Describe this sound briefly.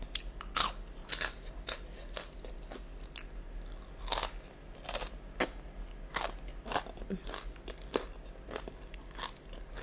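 Close-miked crunching and chewing of crispy kerupuk crackers from a plate of asinan sayur in peanut sauce: a long run of sharp, irregular crunches.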